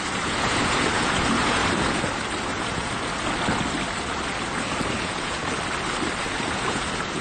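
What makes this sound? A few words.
water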